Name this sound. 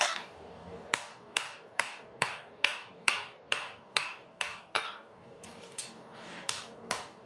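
hammer on anvil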